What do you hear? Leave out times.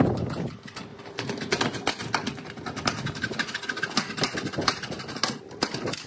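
Standing seam steel roofing panel being worked with hand tools.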